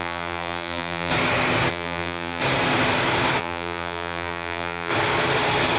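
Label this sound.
turboprop engine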